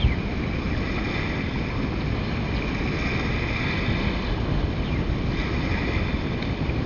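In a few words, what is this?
waves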